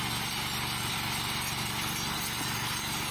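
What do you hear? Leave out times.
A portable rail grinder grinding down the fresh weld on the steel rail head: a dense, harsh grinding hiss over a steady engine hum.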